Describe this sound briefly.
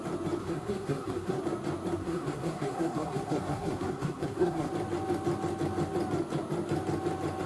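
CNY E900 computerized embroidery machine stitching a design.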